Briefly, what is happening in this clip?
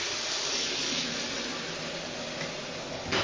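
Water running from a kitchen tap into a plastic electric kettle.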